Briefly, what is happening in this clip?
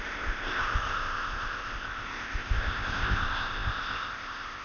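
Creek rapids rushing and splashing around a whitewater kayak, heard from a camera on the boat.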